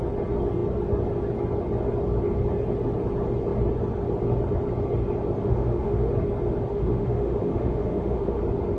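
Steady room drone: an even hum with a constant low tone and rumble, unchanging throughout, with no speech.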